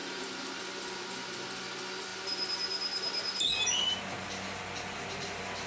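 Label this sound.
heat press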